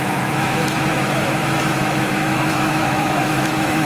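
Modified drift car engine with turbo or supercharger piping, idling steadily at an even pitch.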